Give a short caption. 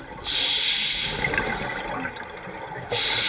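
Scuba diver breathing through a regulator underwater. Each inhale is a short hiss and each exhale a low rush of exhaust bubbles.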